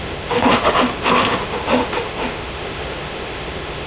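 Fingers pressing into loose seedling soil mix in a small plastic container, making a few soft, short scuffs and crackles in the first half, then quiet.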